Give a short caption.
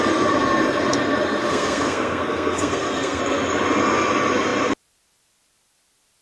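Road traffic and engine noise heard from inside a moving car's cabin: a steady drone with a few held engine tones.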